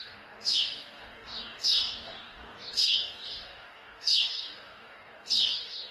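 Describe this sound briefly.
House sparrow chirping.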